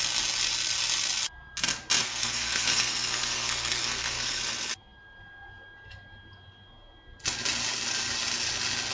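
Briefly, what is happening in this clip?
Wire-feed welder arc crackling and hissing steadily as it lays a fillet weld along the corner joint of two plates, in short sections to limit warping.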